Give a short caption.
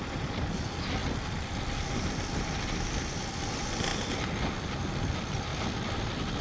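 Wind rushing over the camera microphone on a road bike in motion: a steady low rumble with a fainter hiss above it.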